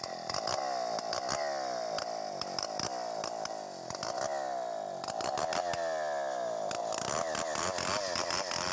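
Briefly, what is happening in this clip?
Stihl 070 two-stroke chainsaw running under load as it cuts lengthwise through a timber slab, with a rapid, steady clatter.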